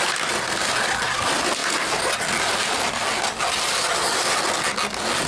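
Latex twisting balloons rubbing against each other and against hands as they are twisted and pushed into place. The sound is a dense, continuous crackling rub with many sharp crackles.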